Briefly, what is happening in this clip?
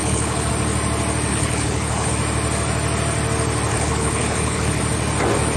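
Steady running of a portable car-shell scrap baler's engine and hydraulic power unit as its grab arm lowers a scrapped car body into the press box.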